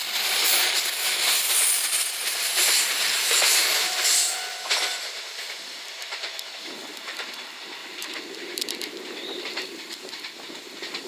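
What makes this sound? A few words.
train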